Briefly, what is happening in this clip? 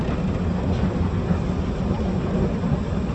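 Narrow-gauge steam locomotive and its train under way: a steady loud rumble of the running train.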